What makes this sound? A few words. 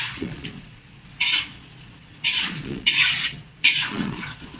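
stirring pan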